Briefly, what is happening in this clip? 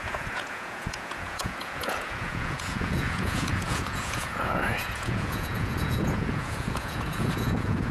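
Wind buffeting the microphone in uneven gusts.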